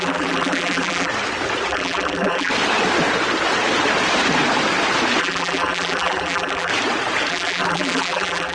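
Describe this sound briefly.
Bow wave of the sail training schooner STS Malcolm Miller, heard from the bowsprit as the hull moves at about 4 knots in a 9-knot wind.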